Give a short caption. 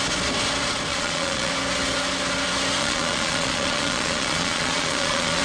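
Hydroseeder's engine running steadily as it drives the slurry pump.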